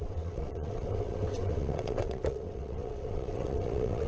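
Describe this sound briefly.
Steady wind rush on the microphone and road rumble of a racing bicycle riding at speed, with a few faint clicks.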